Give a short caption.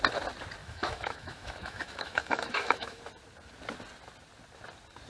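Mountain bike rolling over rocky, leaf-strewn forest singletrack: tyre noise on rock and dry leaves, with frequent sharp clicks and knocks as the bike jolts over bumps.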